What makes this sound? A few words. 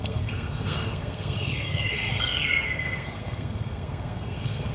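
animal call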